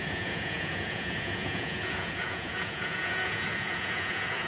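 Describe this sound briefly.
Band saw running steadily, its blade cutting through wood stock fed by hand.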